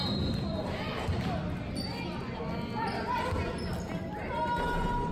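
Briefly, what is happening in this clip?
Basketball being dribbled on a hardwood gym floor during a game, with spectators' voices and shouts carrying through the echoing gym.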